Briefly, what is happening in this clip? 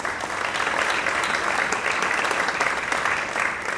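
Audience applauding.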